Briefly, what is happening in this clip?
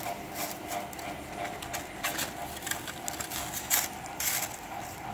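A dog biting and chewing crisp gupchup (pani puri) shells, an irregular run of crackling crunches, over a steady hum.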